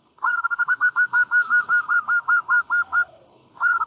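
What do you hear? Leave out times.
Zebra doves cooing: phrases of rapid staccato notes repeated again and again.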